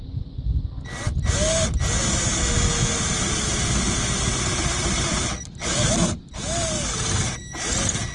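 Cordless drill running against a metal Z-bracket on a concrete block, fixing a solar panel down: one long steady run, then three short trigger bursts, each spinning up with a rising whine. Near the end, small plastic-headed screws rattle in a plastic box.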